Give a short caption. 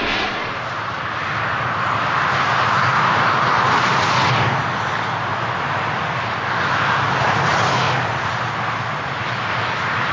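Airplane engines running loud and steady as an aircraft moves past, the tone sweeping slowly as it goes.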